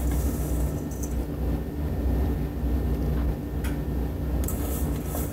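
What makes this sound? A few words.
food sprinkling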